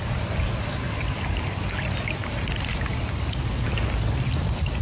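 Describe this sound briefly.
Small fountain bubbler in a stone birdbath trickling and splashing, with the splashes of a house sparrow bathing in the water. A few brief low thumps break through the steady water sound.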